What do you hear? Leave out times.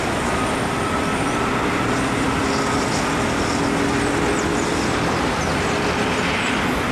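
Distant jet airliner engine noise: a steady rumble with faint tones that drift slowly in pitch, over a hiss of wind and background noise.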